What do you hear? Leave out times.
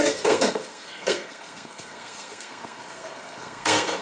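Kitchen clatter of dishes and a bottle knocking on a stainless-steel counter.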